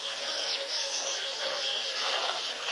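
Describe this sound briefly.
Many small birds chirping and calling over one another, over a steady hum.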